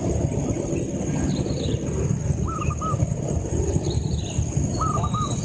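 Birds calling in short three-note phrases, twice, with fainter chirps between, over a steady low rumble and a constant high insect drone in the riverside air.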